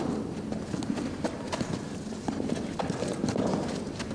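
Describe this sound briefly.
Two soccer balls being dribbled with little kicks on a carpeted floor.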